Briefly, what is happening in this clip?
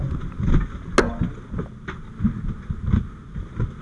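Rubbing and rumbling handling noise with scattered knocks, as of gear and debris being moved close to the microphone.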